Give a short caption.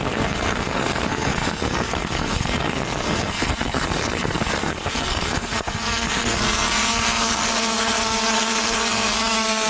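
An FPV drone's electric motors and propellers whining at a steady pitch, recorded by the onboard camera.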